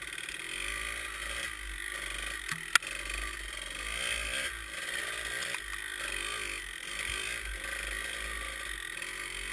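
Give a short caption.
Kawasaki KDX two-stroke dirt bike engine heard from on the bike, the throttle opening and easing off over and over as it rides a rough trail, with rattles from the chassis.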